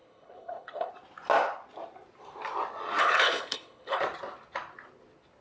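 Hard plastic toy tractor being handled and turned over, its plastic body and wheels knocking and rattling. One sharp knock comes about a second in, then a longer scuffling clatter and two shorter knocks.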